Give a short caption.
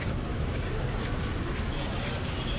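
Outdoor promenade ambience: a steady low rumble of wind on the microphone and road traffic.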